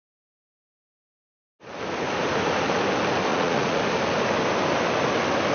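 Silence, then about one and a half seconds in, the steady splashing rush of fountain jets falling into a pool fades in and holds evenly.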